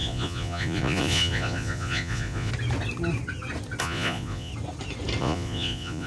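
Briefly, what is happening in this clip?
Chickens clucking in the background.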